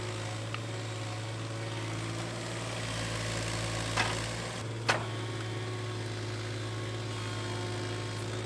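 Case CX17C mini-excavator's diesel engine running steadily while it digs a trench, with two sharp knocks about halfway through.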